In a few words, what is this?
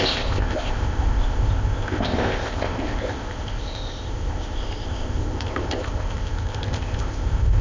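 fish splashing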